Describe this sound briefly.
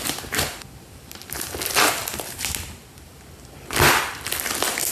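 Slime being squeezed and pressed by hand: irregular runs of sticky crackling and sharp clicking pops, with short pauses between handfuls.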